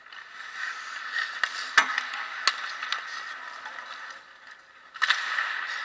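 Ice hockey skates scraping and carving the ice, with two sharp clacks of stick and puck about one and a half and two seconds in, and a sudden louder scrape about five seconds in.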